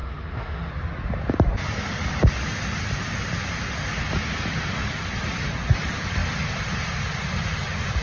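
Steady rushing hiss of water running through a stone arch culvert, which comes in louder about one and a half seconds in. Two short sharp knocks sound just before and just after it begins.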